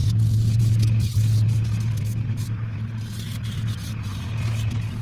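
A steady low hum, with faint scratching as small wooden lures are rubbed and sanded by hand.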